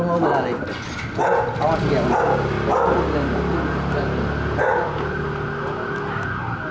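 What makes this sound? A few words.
dog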